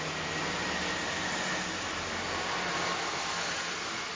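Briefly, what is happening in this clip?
InterCity 125 High Speed Train pulling away: the diesel engine of the leading Class 43 power car drones as it passes.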